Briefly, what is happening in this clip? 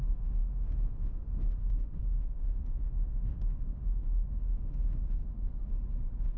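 Steady low rumble of a car's engine and tyres, heard from inside the cabin while driving along a city street.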